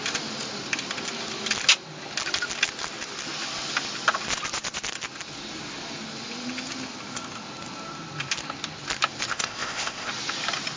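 Socket ratchet clicking in quick runs while the nuts holding the front strut's top mount to the strut tower are loosened, mixed with light metal clinks of the socket and nuts.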